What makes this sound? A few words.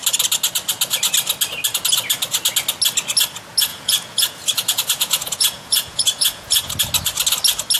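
squirrel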